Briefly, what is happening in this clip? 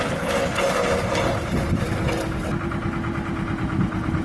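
Ground-support vehicle engine idling with a fast, even pulse.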